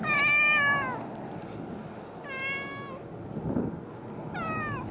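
Stray cat meowing three times up close: a loud, drawn-out first meow, then two shorter ones, each dropping in pitch at the end.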